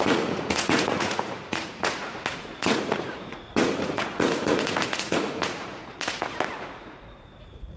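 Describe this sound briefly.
Consumer fireworks batteries firing.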